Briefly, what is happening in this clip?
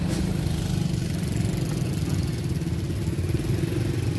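A motor vehicle engine running steadily, its drone swelling and easing a little in level.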